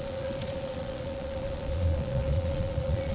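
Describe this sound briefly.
Distant train horn held as one long steady note.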